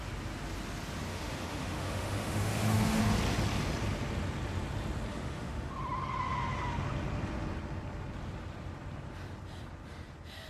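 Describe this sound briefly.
Road traffic noise.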